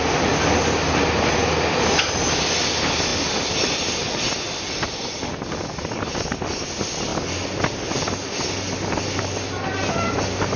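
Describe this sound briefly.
X 2800 diesel railcar running, heard from aboard: a steady low engine hum under the rumble and clatter of wheels on rail, with a high-pitched wheel squeal on the curve and scattered clicks.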